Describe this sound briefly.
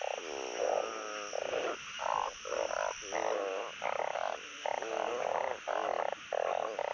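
Dense chorus of frogs, among them narrow-mouthed frogs (อึ่ง), croaking all at once in many overlapping calls. A steady higher buzzing band runs above the croaks.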